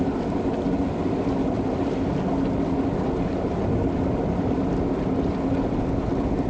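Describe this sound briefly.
Bass boat's outboard motor running steadily at low speed, a constant even hum.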